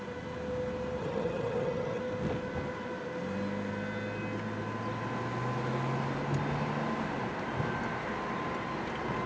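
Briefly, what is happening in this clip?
Outdoor warning siren sounding a steady single tone, heard from inside a moving car.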